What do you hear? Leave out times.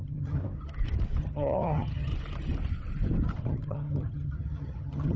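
Water sloshing and gurgling against a small boat's hull, over a steady low rumble and faint hum.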